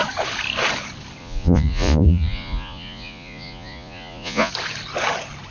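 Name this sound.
groundbait splash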